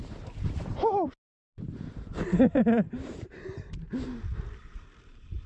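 A man's wordless, excited vocal sounds, a falling cry and then a wobbling groan-like call, while he clambers through snow to land a hooked bass, over rumbling wind and handling noise on the head-mounted microphone. The sound cuts out completely for about half a second between the two calls.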